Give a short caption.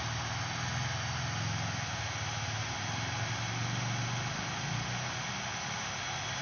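Corded electric drill mounted in a homemade bench drill stand, running while drilling into a metal workpiece.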